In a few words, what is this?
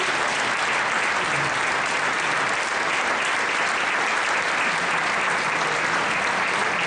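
audience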